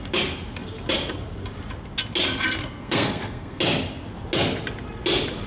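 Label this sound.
knocks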